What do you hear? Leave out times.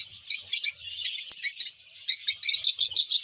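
A flock of peach-faced lovebirds, mostly lutino, chattering with a dense stream of rapid, high-pitched chirps, broken by a few brief pauses.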